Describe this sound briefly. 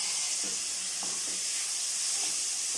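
Chopped tomatoes and onions sizzling steadily in hot oil in a kadai. A spatula stirs them, giving scattered light scrapes and taps against the pan.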